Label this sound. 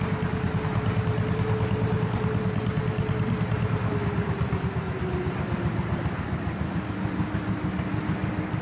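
boat engine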